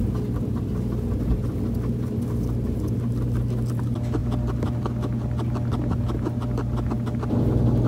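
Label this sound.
guinea pig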